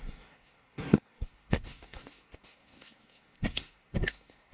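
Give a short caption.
Gunfire from 9mm service pistols: about a dozen single shots at irregular intervals, some sharp and loud, others fainter.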